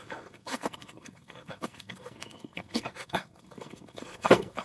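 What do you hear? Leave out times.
A person eating chilli-hot noodles fast: irregular slurps, chewing and breaths in quick succession, fairly quiet.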